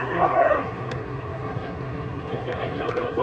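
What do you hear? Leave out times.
High-pitched shouting voices.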